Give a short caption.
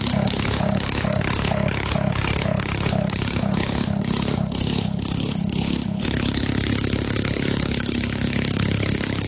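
Garden tractor engines running hard under load while pulling a weight-transfer sled, the engine note changing from one pull to the next.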